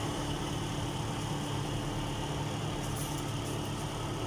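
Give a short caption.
An engine idling with a steady low hum over street background noise.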